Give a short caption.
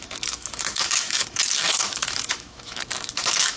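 Clear sticky tape being peeled and crumpled off a vacuum-formed polystyrene case as the stripboard drilling jig is taken off: irregular crackling and tearing in short bursts, three main spells.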